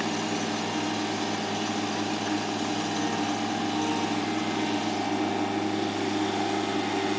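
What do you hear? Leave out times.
Utility-vehicle engine running at a steady, unchanging speed, a constant hum with no revving.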